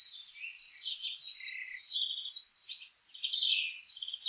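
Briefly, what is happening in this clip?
Several songbirds singing at once, a continuous tangle of high, quickly changing chirps and phrases.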